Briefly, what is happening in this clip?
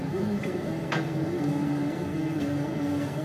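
Kitchen clatter.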